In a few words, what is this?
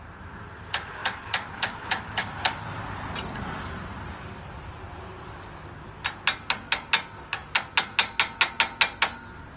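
metal clicking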